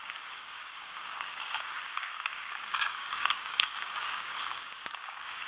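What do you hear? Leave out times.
Dry reed stems rustling and crackling as someone pushes through a dense reed bed on foot, with short sharp snaps scattered throughout and a few louder ones.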